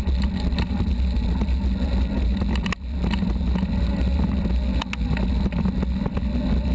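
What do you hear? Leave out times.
Steady loud wind and riding rumble on an action camera's microphone as a mountain bike rolls over a rocky dirt trail. Faint clicks and rattles from the bike and gravel run through it.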